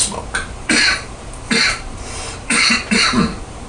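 A man coughing in three bursts, the longest near the end, clearing smoke from his lungs after a hit from a pipe.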